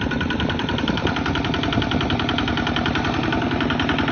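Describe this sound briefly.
Single-cylinder diesel engine of a Kubota walking tractor running steadily under load with an even, rapid firing beat as it pulls a loaded trailer through muddy paddy stubble.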